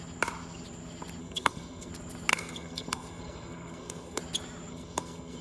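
Pickleball rally: a plastic pickleball pocks sharply off solid paddles and the hard court, about eight hits at uneven gaps. A steady high hum runs behind them.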